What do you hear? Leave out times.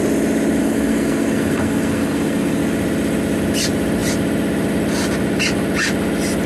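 Steady motor hum made of several even tones, with no change in pitch.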